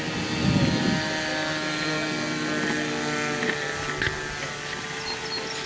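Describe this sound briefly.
Engine of a 40-size radio-controlled P-51D Mustang model plane in flight, droning steadily overhead.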